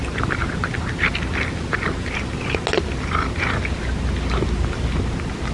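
Cat eating from a bowl of kibble: irregular soft crunching and chewing sounds, with one sharp click about halfway through.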